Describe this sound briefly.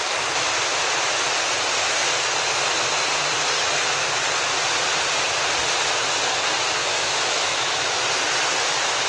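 Muddy floodwater rushing through an overflowing canal: a steady, loud, even rush of turbulent water. The sound cuts out completely for brief moments many times in the first two-thirds.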